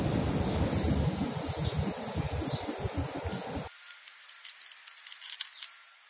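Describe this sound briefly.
Outdoor background noise.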